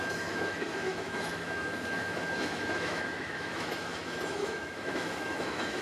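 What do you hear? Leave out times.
Freight train of covered hopper cars rolling steadily past, steel wheels clacking over the rail joints, with a steady high-pitched tone above the rumble.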